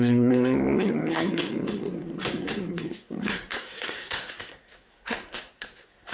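A person's voice holding a long, low hum that sinks in pitch and trails off about three seconds in, over soft clicks and taps of tarot cards being handled and laid on a cloth-covered table. Only the card clicks remain after that.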